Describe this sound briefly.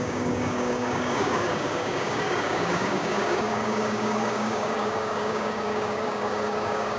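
Blendtec high-speed blenders running and liquefying green juice ingredients: a steady motor whine with the churn of the jars.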